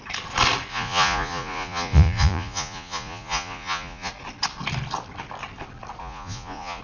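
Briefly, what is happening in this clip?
Close-miked chewing of soft braised pork belly: wet smacking and sticky mouth clicks, with a few louder low thuds along the way.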